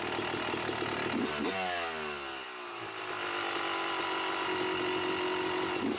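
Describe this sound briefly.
2009 Yamaha YZ250's 249 cc single-cylinder two-stroke engine running at idle while its carburettor air screw is turned out too far, the lean side of the adjustment.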